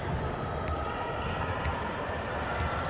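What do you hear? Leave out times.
Basketballs bouncing on a court during play, repeated thuds throughout, with voices in the background.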